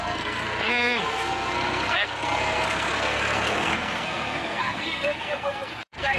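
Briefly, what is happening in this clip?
Massey Ferguson 7235 tractor's diesel engine running steadily under load, its rear tyres dug into mud with a loaded straw trolley behind.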